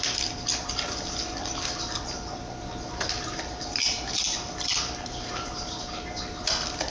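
A dog snapping up and crunching chips: clusters of sharp, crisp crackles, around half a second in, again a little after the catch about three and a half to four and a half seconds in, and once more near the end.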